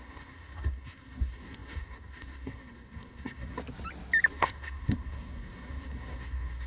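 A puppy gives a couple of short, high whimpers about halfway through, amid scattered rustles and clicks in straw bedding.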